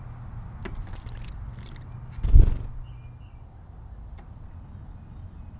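Tufted titmouse splashing in a birdbath, then one short, loud whoosh of wings close to the microphone about two and a half seconds in as it flies off. A couple of faint, high bird chirps follow.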